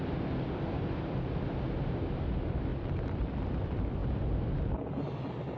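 Rocket engines firing at liftoff: a loud, steady, deep rumbling noise. About five seconds in, the deepest part drops away and a thinner rushing noise is left.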